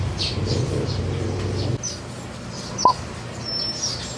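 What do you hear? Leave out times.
Onion and garlic sizzling in a hot pot, with scattered clicks and knocks of a utensil. A fainter stretch with a few clicks comes first.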